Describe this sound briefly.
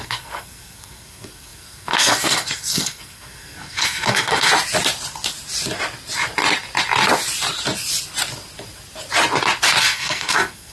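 Pages of a glossy photobook being turned and smoothed down by hand.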